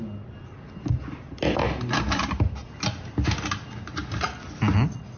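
Pliers clicking and scraping on the thin sheet-metal housing of a cross-flow cooling fan as its tabs are bent open. Loose metal parts clink and clatter irregularly as the housing is worked free, loudest about one and a half seconds in.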